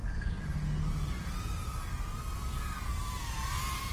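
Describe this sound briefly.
Brushless motors of a BetaFPV Meteor75 75 mm whoop drone whining in flight.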